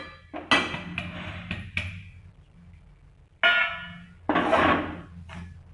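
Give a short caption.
Steel slotted spatula scraping and knocking against an aluminium kadhai as singhara flour is stirred and roasted in ghee. The knocks and scrapes come in irregular strokes.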